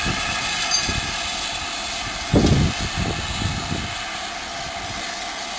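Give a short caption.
GWR steam locomotives blowing off steam.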